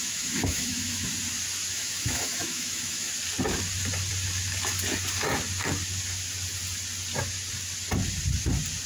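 Scattered light knocks and scrapes of a stone window sill being shifted and set into place by hand on a stacked-stone wall, over a steady high outdoor hiss.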